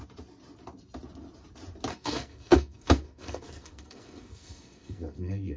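Cardboard shipping box being handled: flaps rustling and scraping against the box inside, with two sharp knocks close together about two and a half seconds in.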